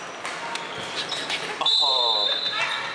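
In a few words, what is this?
dodgeball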